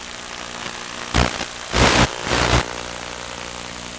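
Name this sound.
RC plane motor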